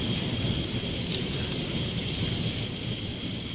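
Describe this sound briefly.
Insects trilling steadily: a high, finely pulsing buzz with a higher hiss above it, over a low rumbling noise.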